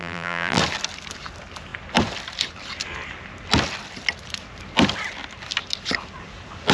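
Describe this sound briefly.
A flock of gulls calling over and over, many overlapping calls.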